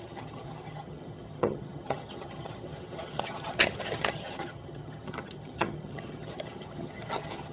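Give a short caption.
Handling noise from unpacking a clear plastic clamshell package with a foam insert: scattered light clicks, scrapes and rubs as small parts are lifted out and set down on a tabletop.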